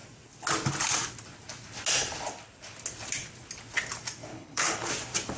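Eggs being cracked into a plastic measuring jug: a series of sharp cracks and taps of eggshells, the loudest about two seconds in.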